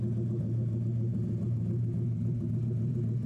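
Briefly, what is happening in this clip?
Ford 5.2-liter V8 of a Factory Five Type 65 Coupe-R race car, heard from inside the cabin.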